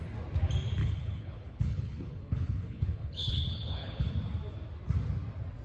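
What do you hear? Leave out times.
A basketball being dribbled on a hardwood gym floor, with repeated thumps, short high sneaker squeaks and indistinct players' shouts echoing in a large hall.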